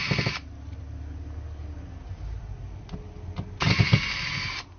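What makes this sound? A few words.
electric screwdriver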